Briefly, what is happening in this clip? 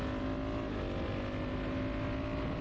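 KTM 690 SMC R's single-cylinder engine through a full LeoVince exhaust, under way and pulling up through the gears, its pitch rising again and again and dropping back between shifts.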